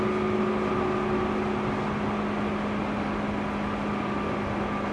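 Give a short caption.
JR 205-series electric commuter train running at speed, heard from inside a motor car fitted with MT61 externally fanned traction motors. Steady rail and wheel noise is joined by a steady whine from the motors and gears, whose pitch sinks slightly.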